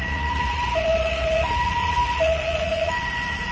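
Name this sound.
crossing alarm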